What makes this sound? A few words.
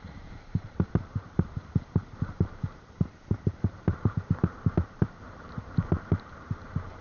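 microphone thumps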